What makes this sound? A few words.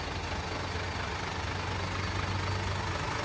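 diesel truck engine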